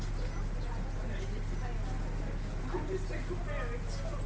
Montreal: 1000 de La Gauchetiere Terminus - 1000 de La Gauchetiere Terminus
equipment used: Ipod Nano with Belkin Interface
Waiting for the 55 bus in the indoor South Shore bus terminal, all lines delayed 20 minutes, 1000 De La Gauchetiere
Montreal, QC, Canada, 13 May